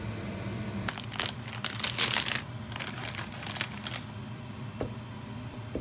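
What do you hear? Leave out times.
Steady low mechanical hum of a kitchen appliance running.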